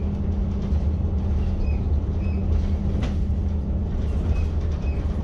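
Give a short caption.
Scania L94UB single-deck bus heard from inside the passenger saloon while under way: its five-cylinder diesel engine and road noise run loud and steady, with a low drone.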